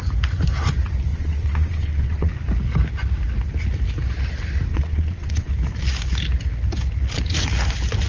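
Light knocks and scrapes of wood against the stones of a fire pit as a plank is lifted aside and the ashes are raked with a stick. A sharper knock comes about three seconds in, and rustling scrapes near the end, over a steady low rumble.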